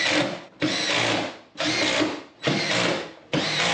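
Power drill driving screws in short trigger pulls: about five runs of under a second each, the motor's whine rising as each one starts, fastening a re-covered golf cart seat back in place.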